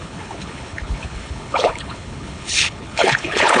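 Water splashing as a fish thrashes in a cast net being hauled in at the bank: a few short splashes from about two seconds in, building into continuous heavy splashing near the end.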